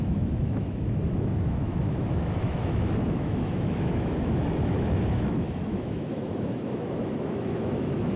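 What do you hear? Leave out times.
Boeing 737-800's CFM56 jet engines running loud as the airliner rolls down the runway after landing.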